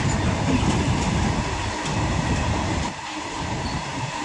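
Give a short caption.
Freight train of covered goods wagons rolling past, steel wheels clattering over rail joints in a loose, repeating rhythm with a steady thin ringing note.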